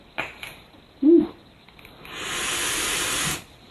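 A vaper takes a draw through an Oumier VLS rebuildable dripping atomizer fired at 65 watts: a steady airflow hiss lasting about a second and a half, starting just past halfway. Before it come a couple of faint clicks and a brief low tone.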